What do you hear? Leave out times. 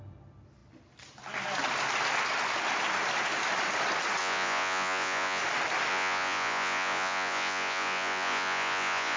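The last notes of a school concert band die away.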